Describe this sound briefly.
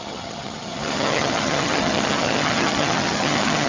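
Water spilling over and through canal lock gates and falling into a rock-cut lock chamber: a steady rush.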